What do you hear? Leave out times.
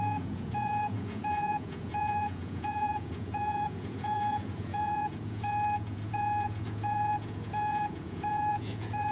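Engine of a Type 94 beach minelayer vehicle running, its pitch rising and falling as it manoeuvres.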